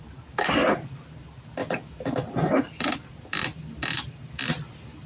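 Computer keyboard keys clicking one at a time, about two presses a second, after a short softer rustle near the start.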